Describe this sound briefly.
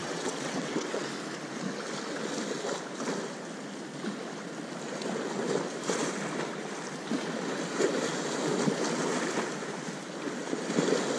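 Sea waves washing onto the shore.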